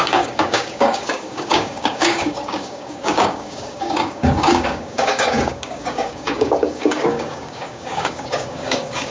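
Irregular clicks, knocks and rattles of hands handling the opened front-load washing machine and its plastic and sheet-metal parts.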